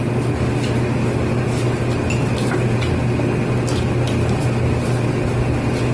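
Scattered small clicks and clinks of eating by hand from plates, with a knife peeling a mango, over a steady low hum.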